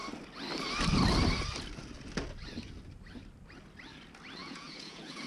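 Traxxas Rustler 4x4 VXL RC stadium truck driving on dirt: its brushless motor and drivetrain whine rising and falling over and over as the throttle is worked. There is a louder low rumble about half a second in.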